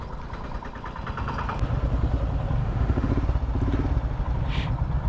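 Motorcycle engine running on the move, a steady low rumble with a fast pulsing beat.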